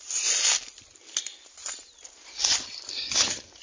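Footsteps crunching on loose track ballast and brushing through dry grass, a handful of uneven steps with a few sharp clicks between them.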